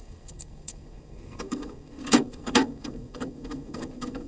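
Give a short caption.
Light, scattered clicks and taps of small printer parts being handled during repair work.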